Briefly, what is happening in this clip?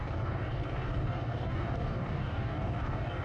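Auto-rickshaw engine running steadily under way, heard from inside the moving rickshaw with a constant low hum and road noise.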